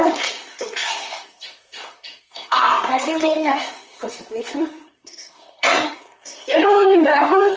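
A person talking in short stretches, with one sharp knock or clatter about six seconds in.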